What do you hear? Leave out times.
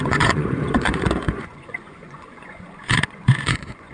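Underwater sound through a GoPro housing.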